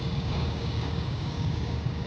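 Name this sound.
engine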